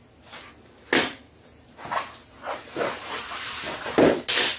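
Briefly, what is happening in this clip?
Aluminium poles of a folding camping chair clicking and knocking together as the frame is assembled, with a few sharp snaps as pole ends seat into the plastic hubs, and rustling of the fabric seat being handled.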